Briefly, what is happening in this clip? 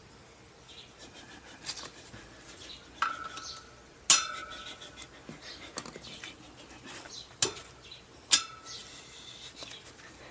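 Steel tyre levers prying a new tyre's bead over the chrome rim of a spoked motorcycle front wheel: scattered sharp metallic clicks and clinks, about five of them loud, with a few brief squeaks.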